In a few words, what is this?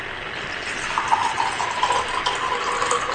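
pouring liquid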